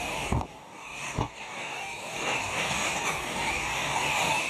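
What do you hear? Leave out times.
Fire hose nozzle spraying a water stream onto a burning car: a continuous rushing, splashing hiss of water striking the hot metal and flames, broken by brief dips a few times.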